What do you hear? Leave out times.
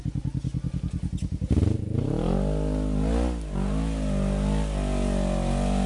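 Side-by-side UTV engine labouring at low revs in a fast, even pulse while the buggy climbs a muddy rut.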